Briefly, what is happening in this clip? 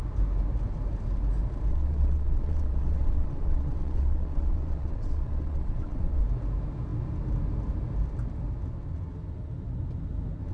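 A car driving along a multi-lane road.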